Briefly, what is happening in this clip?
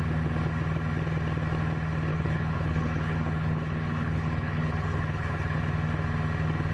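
Piper PA-18 Super Cub's piston engine and propeller running steadily in flight, heard from inside the cockpit: a constant deep hum with a rushing noise over it.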